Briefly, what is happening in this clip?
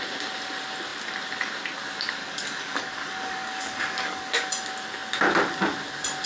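Puris deep-frying in hot oil with a steady sizzle, while a metal utensil clinks and scrapes against the pan in a few clusters.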